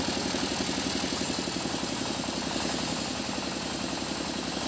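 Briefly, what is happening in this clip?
Sawmill machinery running steadily with an engine-like drone.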